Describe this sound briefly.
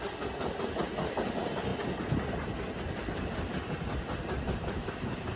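Long Island Rail Road train running past on the rails, wheels clicking over rail joints.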